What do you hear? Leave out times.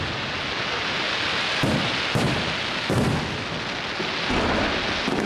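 Fireworks display of aerial shells bursting in rapid succession, dense bangs over a steady crackling hiss.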